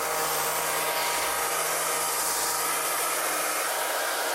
Sound effects > Objects / House appliances
Hairdryer Stereo
Close-recorded hairdryer operating at medium power. This is a demo from the full "Apartment Foley Sound Pack Vol. 1", which contains 60 core sounds and over 300 variations. Perfect for any project genre.